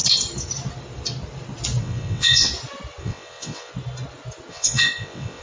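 Steel spoon clinking against the inside of a glass jar of sunflower oil while oil is spooned out: a few sharp, ringing clinks, the loudest about two seconds in.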